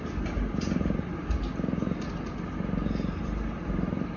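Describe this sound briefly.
Mother cat purring steadily while resting between births, her newborn kittens nursing.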